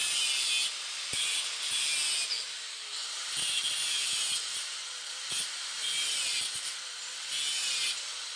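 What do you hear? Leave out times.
Electric angle grinder with a cutting disc slicing off the protruding ends of metal bolts: a high whine and grinding in repeated passes, the motor's pitch sagging each time the disc bites and recovering between cuts.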